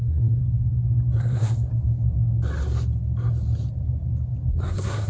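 Electric drivetrain of an Element RC Enduro Sendero scale crawler running with a steady low hum as it climbs loose dirt. Several short bursts of tires scrabbling and scraping in the soil come through, the longest near the end.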